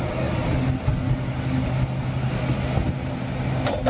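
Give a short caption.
Steady, loud hum of a running machine with a constant low tone, with a few sharp clicks from work on the wiring over it.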